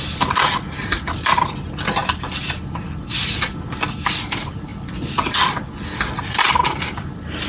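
Black cardstock being handled and folded along its score lines: a few scattered soft paper taps and crackles, with a short sliding hiss about three seconds in.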